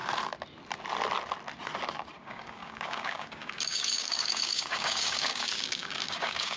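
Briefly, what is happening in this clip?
Kraft-paper coffee bag crinkling as it is handled.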